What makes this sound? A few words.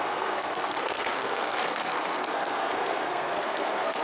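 rustling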